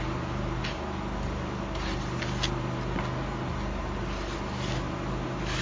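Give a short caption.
A spatula and hand stirring a dry flour mixture in a bowl.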